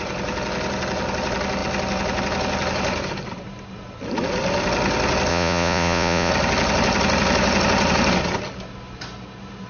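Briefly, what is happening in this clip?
Industrial sewing machine running in long stretches.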